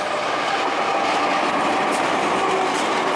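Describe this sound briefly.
Diesel locomotive hauling a passenger train past at speed.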